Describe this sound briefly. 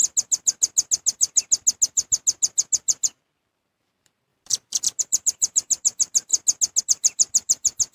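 Velvet-fronted nuthatch calling: a few short, sharp single notes.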